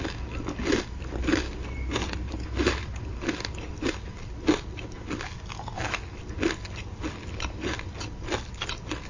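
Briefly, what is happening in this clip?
Close-miked chewing of a crisp baked pastry with a meat filling.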